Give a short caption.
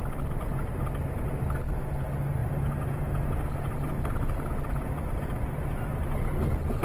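Steady engine and road rumble of a car driving in traffic, as picked up by a dashcam.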